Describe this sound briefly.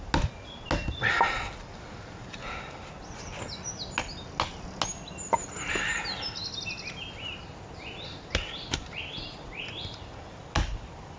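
A baton repeatedly striking the spine of a small bushcraft knife (9 cm blade, 3 mm thick), driving it through a knot in a dry oak branch. It gives about sixteen sharp knocks in irregular runs.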